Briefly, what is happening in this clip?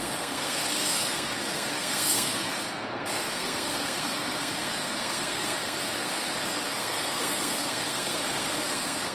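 Gravity-feed paint spray gun hissing as it sprays.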